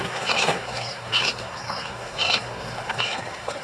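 Short high calls, repeated roughly once a second with small chirps between them, over a steady low hum and hiss; the sound fades out near the end.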